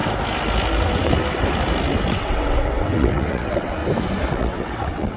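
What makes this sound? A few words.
excavator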